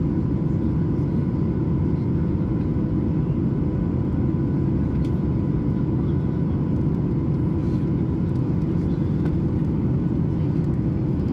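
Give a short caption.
Steady cabin noise inside a Boeing 737 MAX 8 airliner in flight: the low drone of its CFM LEAP-1B engines and the rush of air past the fuselage, with a thin steady whine above it.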